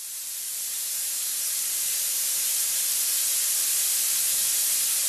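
Compressed air hissing steadily from an open air line, fading in over the first couple of seconds and then holding level.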